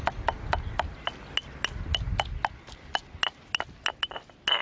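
A pestle knocking repeatedly in a stone mortar, about four to five sharp knocks a second, each with a slight ring, as a wet green paste of coriander, mint and green chilli is pounded.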